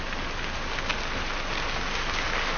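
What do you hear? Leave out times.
Tyres of a Nissan X-Trail and its box trailer rolling slowly in reverse over a gravel road strewn with pine needles: a steady gritty crunching hiss that grows louder as they come closer.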